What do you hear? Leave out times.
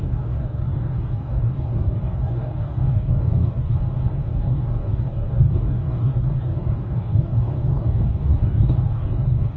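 Steady low rumble of outdoor background noise on the camera microphone, swelling and dipping irregularly, with no bird calls standing out.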